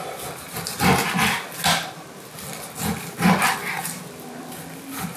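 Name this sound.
knife cutting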